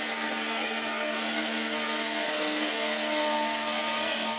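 CNC router's high-speed spindle running and cutting into wood: a steady whine over a rush of noise, its tones shifting slightly in pitch as the bit's load changes.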